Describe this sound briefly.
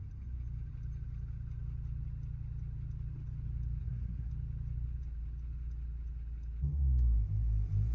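Honda Civic Si's 2.4-litre four-cylinder engine through a 3-inch aftermarket exhaust and catless downpipe, heard from inside the cabin while driving in town. The engine note drops off.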